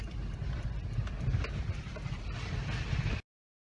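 Cabin noise of a Toyota Prado 4WD driving a rough dirt track: a steady low engine and tyre rumble with scattered small knocks and rattles over the bumps. It cuts off suddenly about three and a half seconds in.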